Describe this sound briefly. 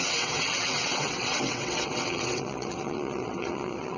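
Tissue paper rustling and crinkling as hands unpack a cardboard shoebox, with a few sharp knocks of the box and lid being handled.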